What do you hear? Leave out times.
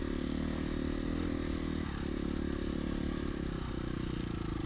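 Dirt bike engine running as the bike is ridden along a trail, the throttle varying.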